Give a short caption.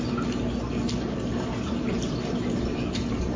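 Aquarium filter trickling water with a faint steady hum, under a few faint soft ticks.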